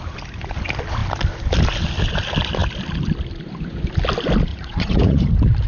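Wind buffeting the camera microphone in a low rumble that grows louder in gusts near the end, with scattered small knocks and water splashes as a speckled trout is let go in the shallows.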